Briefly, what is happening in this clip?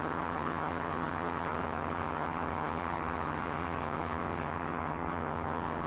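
Nankai 8300 series electric train running along the track, a steady rumble that slowly grows fainter.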